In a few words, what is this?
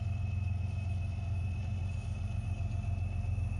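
diesel locomotive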